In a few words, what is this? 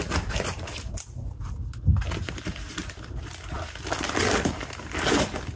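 paper bag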